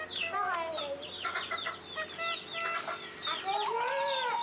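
Birds chirping: many quick, high chirps falling in pitch, with a long wavering call starting near the end.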